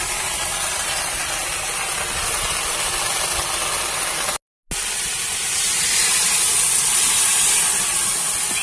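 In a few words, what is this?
frying pan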